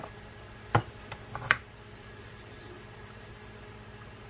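A few sharp clicks and knocks, two of them louder about a second apart near the start, as a spinning reel's spool is handled and set down on a wooden workbench.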